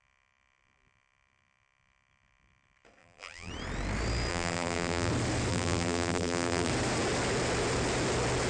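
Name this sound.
model aircraft motor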